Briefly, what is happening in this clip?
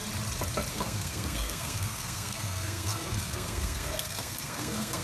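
Scallops frying in melted butter in a pan: a steady sizzle with scattered small pops.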